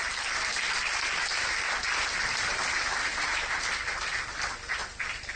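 Audience applauding, the clapping gradually fading and thinning to a few scattered claps near the end.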